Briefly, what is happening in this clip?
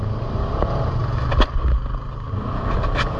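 Off-road vehicle engine running at a steady speed.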